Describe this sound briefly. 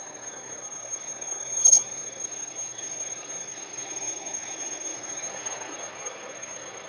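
Drill press running with a 21/64-inch twist bit drilling through a metal bar clamped in its vise.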